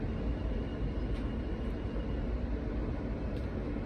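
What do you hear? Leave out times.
Inside a New York City G train subway car: the steady rumble and rattle of the car running on the rails.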